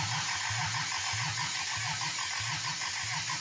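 Toyota 18RG twin-cam four-cylinder engine being cranked over by its starter motor, a steady whine with a regular chugging about two to three times a second, without catching. The carburettor float bowls have not yet been filled with fuel.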